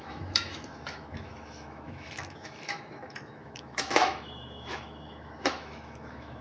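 Aluminium window-frame sections being handled and set down on a workbench: scattered knocks and clatters of metal, the loudest a short cluster about three and a half seconds in, over a steady low hum.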